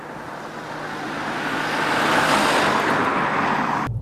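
Opel Insignia driving along the road toward the camera: tyre and engine noise growing steadily louder as it approaches, loudest over the last second and a half.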